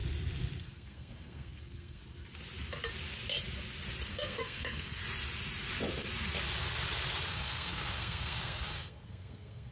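Chopped red onions dropped into hot melted butter in a cooking pot, setting off a loud sizzle about two and a half seconds in that carries on steadily. A few sharp clicks come from the metal slotted ladle knocking against the bowl and pot. The sizzle cuts off suddenly near the end.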